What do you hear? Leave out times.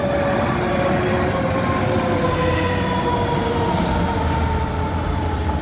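A fire ladder truck's siren winding slowly down in pitch as the truck pulls away, over the low rumble of its engine.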